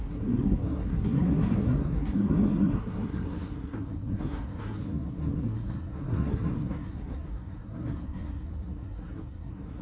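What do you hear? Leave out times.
Running noise heard inside an X'Trapolis electric suburban train.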